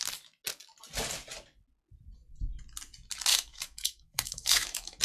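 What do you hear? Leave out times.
Foil wrapper of a Panini Contenders football card pack crinkling and tearing as it is ripped open by hand, in a run of short crackling rustles.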